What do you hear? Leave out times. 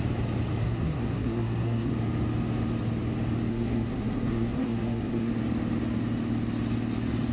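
John Deere 9860 STS combine's diesel engine and threshing machinery running steadily under load while it harvests soybeans with a flex draper header.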